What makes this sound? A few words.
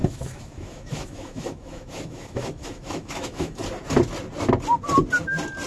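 wood rasping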